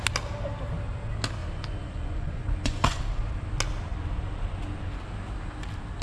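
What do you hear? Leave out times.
Paintball markers firing.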